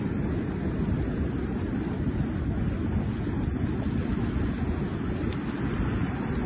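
Wind rumbling on the microphone over the wash of breaking surf: a steady, unbroken noise.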